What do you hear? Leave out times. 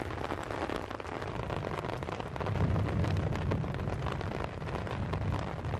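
Heavy hail falling in a forest, a dense crackle of hailstones striking the ground.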